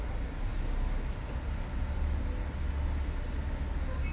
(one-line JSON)
{"title": "Tanger, Place du 9 Avril 1947", "date": "2011-04-04 11:40:00", "latitude": "35.78", "longitude": "-5.81", "timezone": "Africa/Casablanca"}